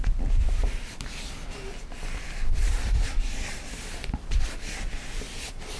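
Cardstock being handled on a tabletop: paper rubbing and sliding, with soft bumps as hands lay the pieces down and press them flat, and a few light clicks.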